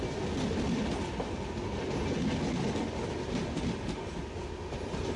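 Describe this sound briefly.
Passenger coaches of a Shatabdi express rolling past at close range.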